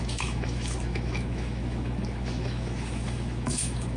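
Close-miked chewing of a mouthful of tiger prawn: faint wet mouth sounds with a few soft clicks and one sharper smack about three and a half seconds in, over a steady low hum.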